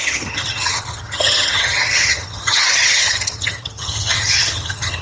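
Dry leaves and loose soil crunching and rustling in irregular bursts, loudest about two and a half seconds in.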